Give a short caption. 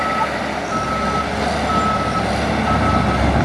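Heavy construction machine's diesel engine running steadily.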